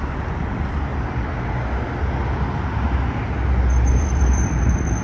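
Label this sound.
traffic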